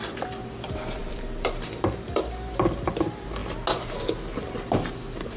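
A spoon knocking and scraping against mixing bowls as dry flour mixture is emptied from one bowl into another: a string of light, irregular clicks.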